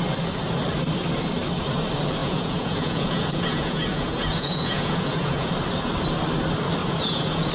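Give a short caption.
European starling singing.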